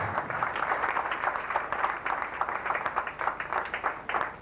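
Group applause: many people clapping together in a dense, steady patter.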